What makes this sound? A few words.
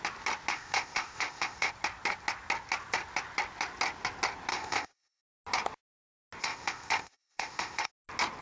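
pogo stick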